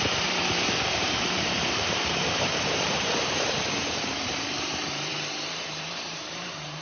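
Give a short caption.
Diesel pulling tractor at full throttle dragging a weight-transfer sled, its engine running loud and hard.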